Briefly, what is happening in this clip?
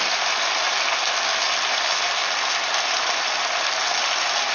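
Oil sizzling with a steady, dense crackle in a stainless steel pot as salmon head pieces fry on sautéed onion and tomato, with a few soft knocks.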